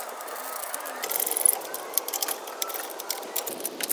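Lug nuts being threaded onto a truck's wheel studs and spun down with a crank-handle speed wrench and socket: a light metallic rattling with many small clicks.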